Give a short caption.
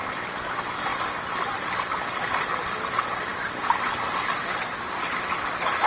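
Shallow, clear freshwater creek running and gurgling close by, a steady rush of moving water.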